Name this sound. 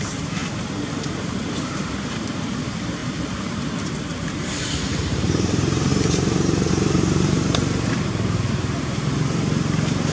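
engine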